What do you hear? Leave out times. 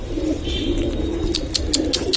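A flock of pigeons cooing, many low calls overlapping.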